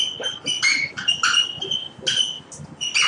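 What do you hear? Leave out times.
Dry-erase marker squeaking faintly on a whiteboard in a quick series of short, high-pitched strokes as letters and symbols are written.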